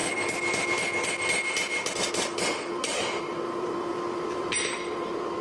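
Hand hammer striking steel stock held on an anvil in a quick, even rhythm of about three blows a second, stopping about three seconds in, with one more knock near the end. A chain draped over the anvil deadens its ring.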